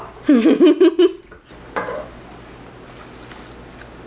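A man's short, loud, hummed "mm!" of approval while tasting a chocolate, followed by quiet room tone with a few faint clicks.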